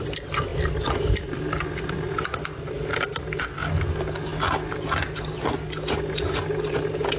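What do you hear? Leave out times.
Thick freezer frost being pressed and crunched, a steady run of squeaky, crackling crunches, over a steady low hum.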